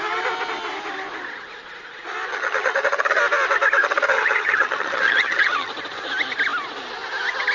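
Emperor penguins calling: an adult's loud, pulsing trumpet-like call begins about two seconds in, over a bending call at the start, with higher warbling calls through the second half. The adult is calling to find its chick among the colony.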